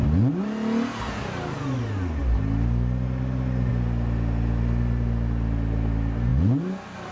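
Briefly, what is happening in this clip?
2010 Nissan GT-R's twin-turbo 3.8-litre V6 revved in place, heard from behind the quad tailpipes.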